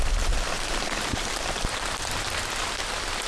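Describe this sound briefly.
Rain pattering steadily outdoors, with many individual drops ticking.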